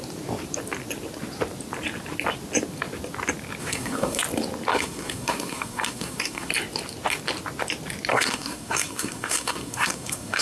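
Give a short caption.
Close-miked bites and chewing of a cream-filled chocolate choux pastry with a crunchy croquant top: crisp crackling crunches over soft, moist chewing, with a few sharper crunches along the way.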